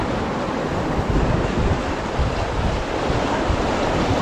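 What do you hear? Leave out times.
Ocean surf washing and breaking over shoreline rocks, with wind buffeting the microphone.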